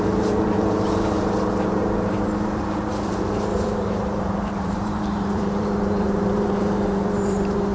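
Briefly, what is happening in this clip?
A steady engine drone with a few even low tones, holding level throughout, with a few faint clicks over it.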